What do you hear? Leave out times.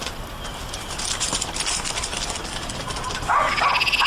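Animal calls in an outdoor soundscape.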